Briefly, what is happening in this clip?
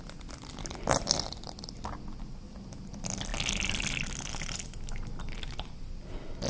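Ice cubes crackling and popping in a silicone ice cube tray as it is bent and twisted, with fingernails tapping and scratching over the frozen cells. The crackling is irregular, with a few sharp cracks standing out.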